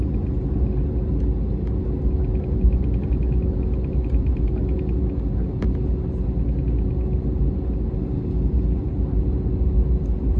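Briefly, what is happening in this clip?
Cabin noise of an Airbus A321neo taxiing: a steady low rumble of the airliner rolling along the taxiway, with a steady hum running through it.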